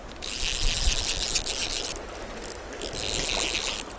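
Fly reel's clicker ratcheting rapidly while a hooked trout is played, in two spells about half a second apart.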